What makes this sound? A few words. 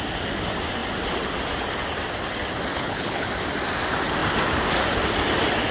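ocean waves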